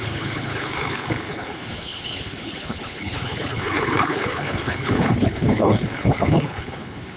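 A vehicle engine running steadily at low revs, heard as a constant low hum. Short bursts of people's voices come over it from about three and a half to six and a half seconds in.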